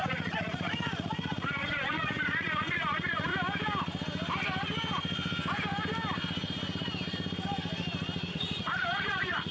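Motorcycle engine running steadily, with many people shouting and whooping over it.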